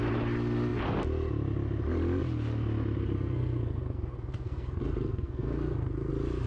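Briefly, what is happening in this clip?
Kawasaki KLX dirt bike's single-cylinder four-stroke engine under way.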